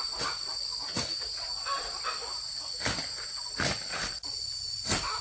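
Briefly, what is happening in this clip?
Chickens clucking.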